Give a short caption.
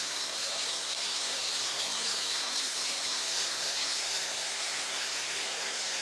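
Steady hiss of outdoor ambience, strongest in the upper range.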